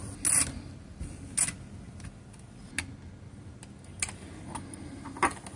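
Watch case knife blade clicking and scraping against the rim of a cheap quartz watch's snap-on caseback as it is pried open: a handful of short, sharp clicks, a second or so apart.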